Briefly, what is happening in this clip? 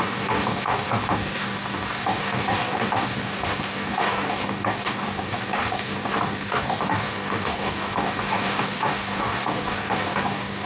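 Sliced onions frying in oil in a pan, sizzling steadily, while a spatula stirs them with irregular light scrapes and taps against the pan.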